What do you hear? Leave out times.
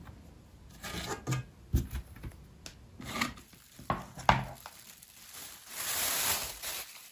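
Soft thuds of balls of dough being set down one after another on a floured tray.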